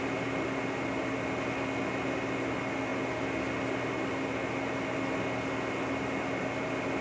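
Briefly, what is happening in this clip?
Lucas model 41 horizontal boring mill running steadily while boring an excavator quick attach's pin holes: an even machine hum with a steady high whine over it.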